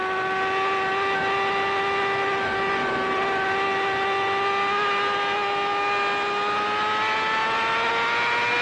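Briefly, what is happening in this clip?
Yamaha R6 inline-four running at high revs through an Akrapovic full exhaust system.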